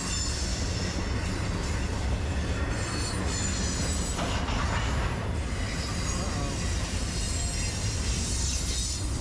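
Double-stack intermodal freight train's well cars rolling past at close range: a steady rumble of steel wheels on rail, with faint high-pitched wheel squeal above it.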